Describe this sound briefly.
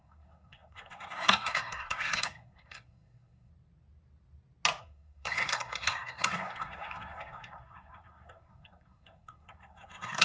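Small plastic balls rolling one at a time through a plastic block marble run's tubes and spiral funnels, with rattling and clicking.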